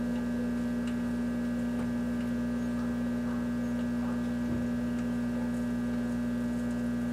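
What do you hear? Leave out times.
Microwave oven running, a steady electrical mains hum with a few faint clicks.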